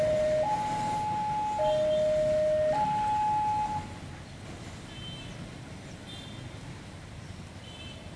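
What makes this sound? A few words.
crossing alarm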